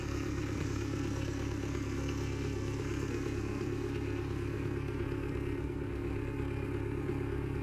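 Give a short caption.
Gehl RT175 compact track loader's diesel engine idling steadily.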